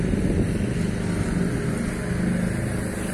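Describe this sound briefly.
Street traffic: car and van engines running nearby, a steady low hum that swells and fades as vehicles move.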